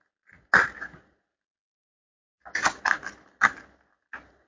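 A few sharp clicks and knocks from handling a hair clipper and a small part taken from it: one near the start, a quick cluster around three seconds in, and a softer last click near the end.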